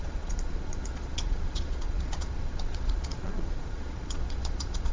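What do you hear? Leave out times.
Light, irregular clicks and taps in quick clusters, over a steady low hum.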